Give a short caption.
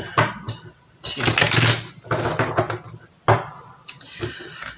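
A tarot deck being riffle-shuffled by hand, its cards flicking together in several quick rattling flurries with short pauses between.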